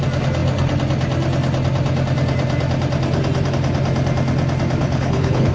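Diesel engine of a JCB 3DX backhoe loader running steadily under digging work, with a fast, even clatter.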